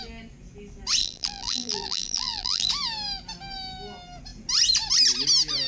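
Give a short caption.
An Alaskan Malamute chewing a purple spiky hedgehog squeaky toy, setting off squeak after squeak. Each squeak slides down in pitch.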